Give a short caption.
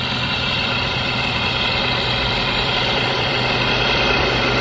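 Diesel engine sound of a Warship-class (Class 42) diesel-hydraulic 7mm scale model locomotive running steadily as it hauls its train, getting louder as it draws near, with wheel noise on the rails.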